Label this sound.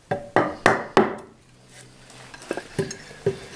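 mallet and chisel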